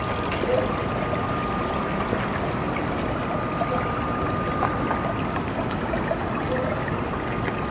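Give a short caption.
Steady trickle of water running over the stones of a small garden water feature, with a faint steady high tone and two brief clicks.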